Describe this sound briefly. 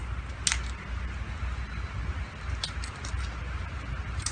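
Small handling noises as the stop switch and its wire are worked out of the handlebar end.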